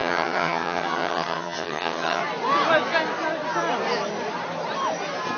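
Crowd chatter: many people talking at once, their voices overlapping, with no single speaker standing out.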